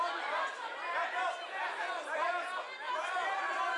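Crowd of fight spectators shouting over one another, many voices at once, loud and continuous.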